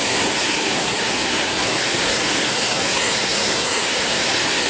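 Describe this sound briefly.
Kicking Horse River whitewater rushing loud and steady as it churns through a narrow rock channel.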